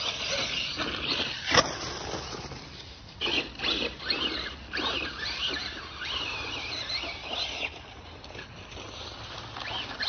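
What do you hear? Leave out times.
Electric motor of a 1/8-scale FTX DR8 RC truck whining up and down in pitch as it is throttled in bursts, with tyres scrabbling over dirt, roots and dry leaves.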